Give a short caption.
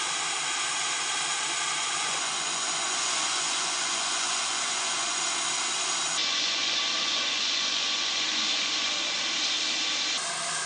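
Steam locomotive hissing steam.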